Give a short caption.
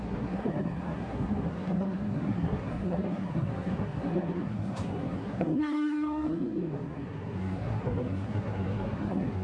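JR Kyushu YC1-series hybrid diesel railcar running, heard from the driver's cab, with rail-joint clatter and a steady low hum from its drive.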